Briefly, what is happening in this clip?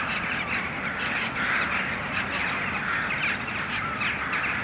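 Dense, unbroken chatter of a large flock of common starlings, many short clicks, squeaks and whistles overlapping into one steady din, as the birds gather in a murmuration before roosting.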